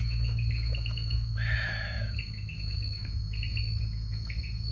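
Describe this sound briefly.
Night jungle insects: crickets chirping in rapid pulses over a steady high-pitched insect drone, with a low steady hum underneath.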